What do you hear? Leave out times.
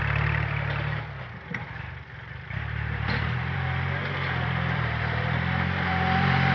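Kubota tractor's diesel engine working under load as it pushes and grades soil with a front blade.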